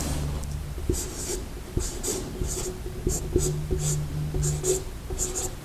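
Marker pen writing on a board: a faint run of short scratchy strokes as figures and letters are written out, with a steady low hum underneath.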